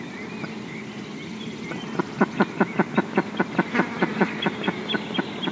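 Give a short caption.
White-tailed eagle calling at the nest.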